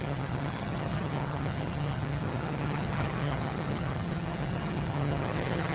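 Steady background noise of a busy market: a low, even rumble with indistinct voices.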